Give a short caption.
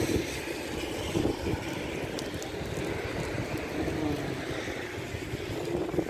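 Cars passing on a rain-soaked road, a steady noise of tyres on wet asphalt.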